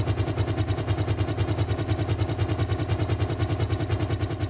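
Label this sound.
engine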